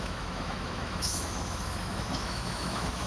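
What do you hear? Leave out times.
Streamlined stainless-steel passenger cars rolling past: a steady low rumble of wheels on rail, with brief high-pitched wheel squeals a few times.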